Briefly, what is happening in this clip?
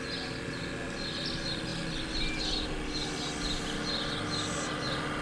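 Scale RC truck's simulated diesel engine sound from its onboard sound module, running steadily with the pitch shifting between shots.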